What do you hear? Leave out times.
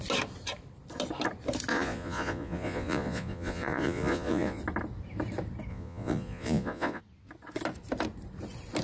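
Irregular clicks, taps and rustles of plastic taillight wiring-harness connectors being handled, unplugged and plugged together by hand.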